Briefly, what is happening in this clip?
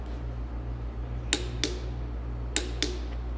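Click-type torque wrench clicking several times, some in quick pairs, as the Jake brake housing bolts on a Caterpillar 3406B cylinder head reach their set torque of 60 ft-lb. A steady low hum runs underneath.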